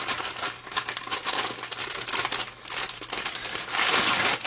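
Plastic packaging crinkling and rustling as a motherboard is unpacked by hand, in irregular handling noises that grow busiest shortly before the end.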